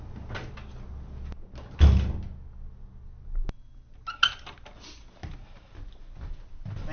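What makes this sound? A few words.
door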